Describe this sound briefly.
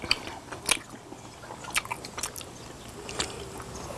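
Close-up eating sounds: chewing with scattered small mouth clicks.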